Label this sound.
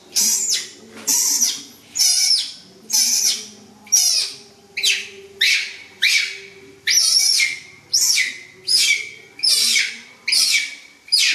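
monkey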